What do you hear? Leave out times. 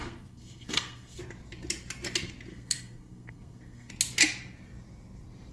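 Caulking gun squeezed to lay a bead of construction adhesive on a wooden toe-kick panel, with the panel being handled.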